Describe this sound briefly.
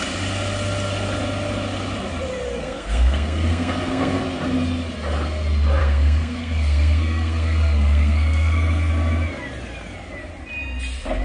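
Heavy diesel engines of dump trucks and a wheel loader running and revving, rising and falling in pitch, with a few brief sharp sounds among them.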